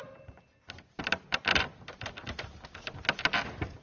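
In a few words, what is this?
pointe shoes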